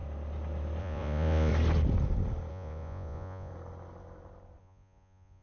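A motor vehicle driving past: its steady engine hum swells to a loud peak about one and a half seconds in and then fades away.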